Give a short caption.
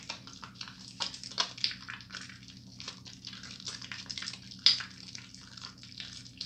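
Wet hands rubbing and squeezing a bar of Moisture Blast soap into a lather: a steady run of small wet squelches and crackling foam, with a low hum underneath.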